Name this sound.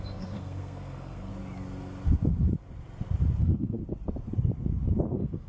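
sheep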